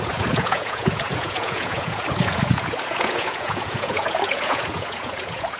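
Small waves lapping and trickling among shoreline rocks in choppy water, with irregular low wind buffets on the microphone.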